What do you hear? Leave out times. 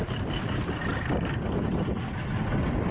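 Outboard motor running as a small open boat moves through choppy sea, with wind buffeting the microphone.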